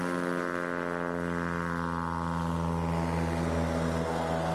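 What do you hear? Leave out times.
Light single-engine propeller airplanes at takeoff power.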